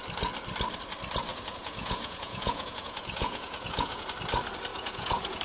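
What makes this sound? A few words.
hit-and-miss engine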